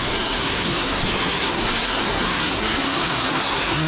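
Water rushing steadily in an irrigation channel running high after days of rain, a constant even hiss.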